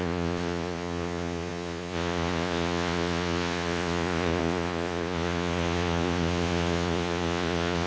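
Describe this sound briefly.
Ocean surf rushing and foaming around a person wading in shallow water, a steady wash of breaking waves.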